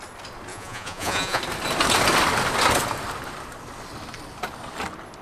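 Panelled garage door rolling down and closing. The noise swells about half a second in and is loudest around one and a half to two and a half seconds in, with scattered clanks, then settles lower.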